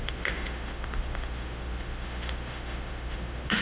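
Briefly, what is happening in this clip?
Scattered small clicks and ticks of plastic and metal parts handled by hand: a Motion Pro Revolver 2 throttle housing being taken apart and its throttle cables unhooked on a motorcycle handlebar.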